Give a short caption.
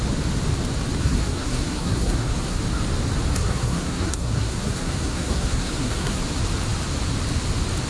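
A fire burning in a fire pit: a steady low rumble with occasional sharp, brief crackles.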